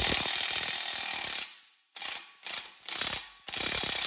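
DeWalt 20V MAX XR cordless impact wrench hammering on a 32 mm front axle nut to loosen it: one long run of rapid impacts, then four shorter bursts.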